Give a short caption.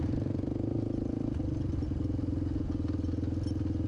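Honda CRF250X dirt bike's single-cylinder four-stroke engine running at steady revs as the bike is ridden along a dirt trail.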